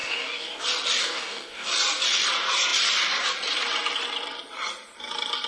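Male lion snarling in a run of rough, raspy, breathy bursts, about one a second.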